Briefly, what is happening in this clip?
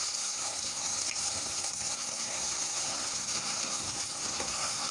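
Pua batter deep-frying in hot oil in a kadhai.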